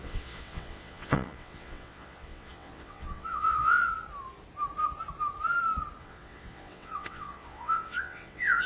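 Puppy whining: thin, high, wavering whines in stretches of a second or two, starting about three seconds in, the last one rising and falling back near the end. A single sharp knock comes about a second in.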